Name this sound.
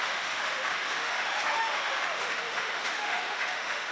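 applause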